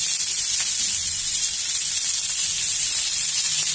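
Chopped onions sizzling in hot oil in a kadai: a steady high hiss.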